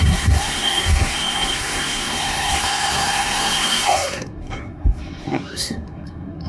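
Xiaomi portable handheld vacuum cleaner running with a steady whine and rush of air, with a few knocks from handling about half a second in. A little past halfway it is switched off and the whine drops as the motor spins down, leaving faint handling clicks.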